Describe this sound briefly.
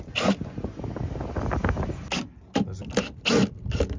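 Hard plastic trim parts of a truck console being handled and pried apart: a string of sharp clicks and knocks.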